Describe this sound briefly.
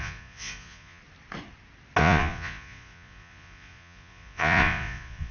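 Sledgehammer blows on a balcony slab being demolished.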